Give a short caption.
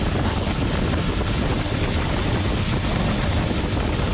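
Steady, loud wind rushing over a bike-mounted GoPro's microphone at racing speed, mixed with the running of the derny pacing motorbike just ahead.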